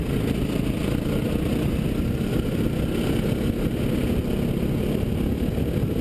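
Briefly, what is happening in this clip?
Enduro dirt bike engine running while being ridden along a rough dirt track, heard from a helmet-mounted camera over a dense rumble.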